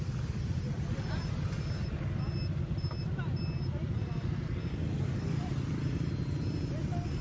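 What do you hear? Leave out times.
Motorcycle engine idling steadily, heard close up from the rider's seat.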